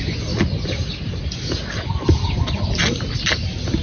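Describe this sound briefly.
Knife cutting and scraping a crisp green mango over a bowl: scattered sharp clicks and small crunches at an irregular pace, with faint bird chirps in the background.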